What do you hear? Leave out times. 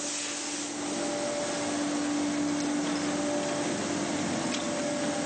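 Müller Martini Starbinder 4245 perfect binder running: a steady motor hum under a broad hiss.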